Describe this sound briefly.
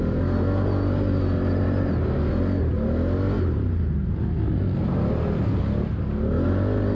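The engine of an off-road race machine, ridden hard over rough trail and heard close up. It revs up and down continuously.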